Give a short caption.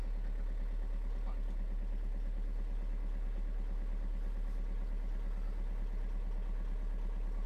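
Volkswagen Passat B6 1.9 TDI four-cylinder turbodiesel idling steadily just after a cold start at −12 °C, heard from inside the car.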